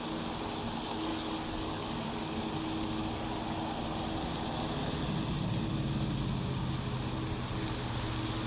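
A steady low motor hum holding a few fixed tones over an even background hiss, with a deeper drone coming in about halfway through and swelling a little.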